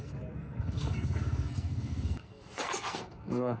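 A steady low engine hum that cuts off suddenly a little past halfway. A man's voice follows near the end.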